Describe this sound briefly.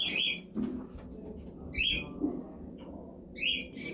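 Pet parrot calling: a series of short, high chirps and squawks, about six of them.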